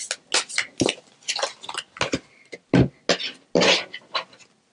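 A deck of tarot cards being shuffled by hand: faint, irregular card slaps and rustles, about three a second.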